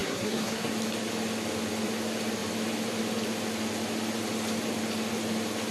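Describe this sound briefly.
Steady machine hum of a running room appliance: a constant low tone over an even hiss.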